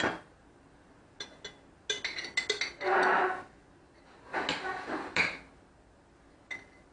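Metal spoon scraping mayonnaise out of a jar and tapping it off into a bowl: scattered clinks and knocks with pauses between, and a longer scrape about halfway through.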